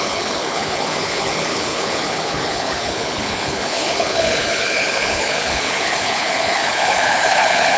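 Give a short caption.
Handheld hair dryer blowing continuously, a steady tone under the rush of air.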